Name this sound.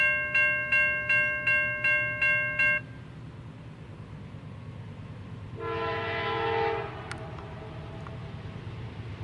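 crossing bell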